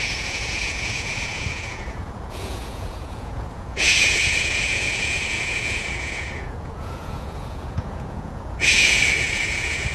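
A man's long hushing 'shhh' exhalations through the mouth, three in all with quieter in-breaths between: the liver sound (xu) of the qigong six healing sounds.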